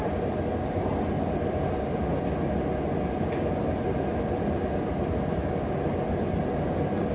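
Steady low droning background noise, even and unchanging, with one faint tick about three seconds in.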